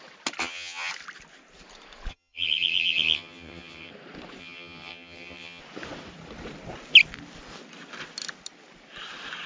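Spinning fishing reel being cranked, its gears whirring steadily as line is wound in during the last couple of seconds. Before it come rod and line handling noises, a short fast rattling buzz about two and a half seconds in and a single sharp high squeak about seven seconds in.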